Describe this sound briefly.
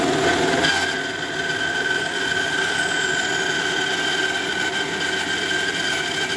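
Scattered light clicks and taps of things being handled on a workbench.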